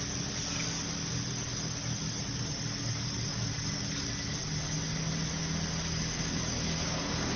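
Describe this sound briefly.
Steady outdoor ambience: an even high-pitched hiss over a low hum.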